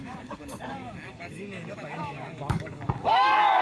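A volleyball being struck during a rally: a sharp slap of hands on the ball just after the start, then two louder slaps about half a second apart near the three-second mark. Loud shouting breaks out right after the last hit.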